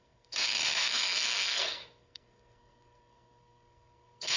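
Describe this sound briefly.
Wire-feed (MIG) welder arc crackling and hissing in three runs of welding.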